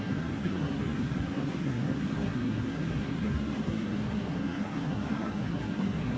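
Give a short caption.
2023 Kawasaki Ninja 650's parallel-twin engine held at a steady high note near top speed, under heavy wind rush.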